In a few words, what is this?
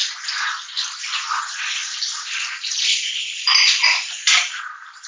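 kitchen faucet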